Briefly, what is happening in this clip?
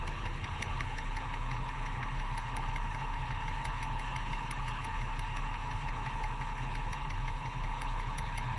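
Light gyroplane's engine running steadily.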